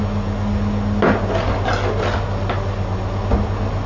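A single sharp knock about a second in, followed by a few light taps and rustles, over a steady low hum.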